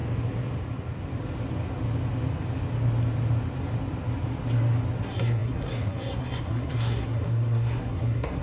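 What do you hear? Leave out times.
Sweet-and-sour chicken sauce bubbling in a frying pan as a spatula stirs it, over a steady low hum.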